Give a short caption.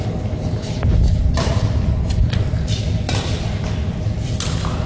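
Badminton rally.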